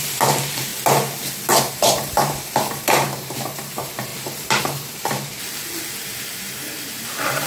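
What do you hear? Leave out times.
Vegetables sizzling in a metal pan on a gas stove while a spoon stirs and scrapes them against the pan.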